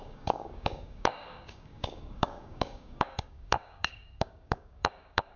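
Stone pestle pounding green curry paste ingredients (shallots, garlic, lemongrass, kaffir lime peel) in a stone mortar: a steady run of sharp strikes, about three a second.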